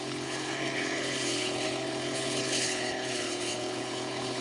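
Backpack petrol brush cutter's two-stroke engine running at a steady speed while it cuts grass and weeds.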